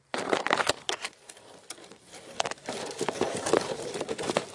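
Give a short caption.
Dry leaves and twigs crackling and rustling, with many irregular sharp clicks.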